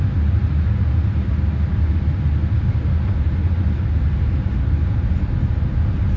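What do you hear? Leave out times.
Steady cabin noise inside a Boeing 787-8 airliner descending through cloud: a constant low rumble of engines and airflow, with faint steady hum tones above it.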